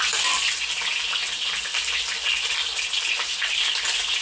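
Pieces of Spanish mackerel sizzling steadily in a hot wok, with scattered sharp crackles. They are being seared only to brown the outside before stewing, not to cook them through.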